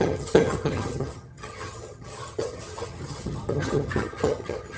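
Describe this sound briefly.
A metal spoon scraping and clinking against a stainless steel mixing bowl as brownie batter is stirred.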